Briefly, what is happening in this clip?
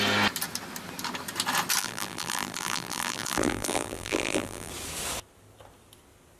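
Mini metal lathe running with rapid ticking from its change-gear train while a homemade threading tool cuts an internal 1/4-inch BSP thread in an acetal plastic part.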